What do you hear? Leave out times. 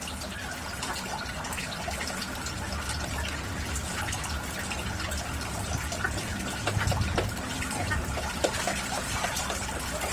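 Steady splashing of water pouring into a fish pond, with scattered small clicks and knocks from handling a pump.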